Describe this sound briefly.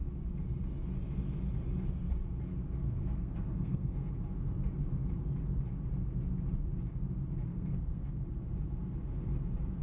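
Car engine and road noise heard from inside the cabin.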